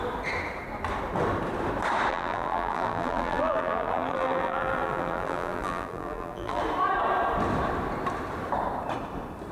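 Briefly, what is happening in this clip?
Badminton rally in a large indoor hall: sharp racket hits on the shuttlecock.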